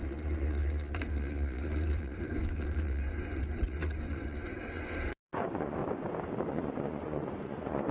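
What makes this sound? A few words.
wind noise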